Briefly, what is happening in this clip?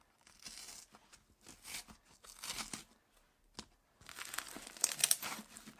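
Crunchy avalanche bubble slime being squeezed and torn by hand.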